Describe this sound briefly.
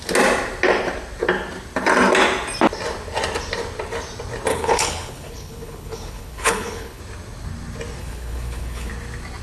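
Scattered light clicks and knocks from hands working on a car's front brake line and caliper fitting.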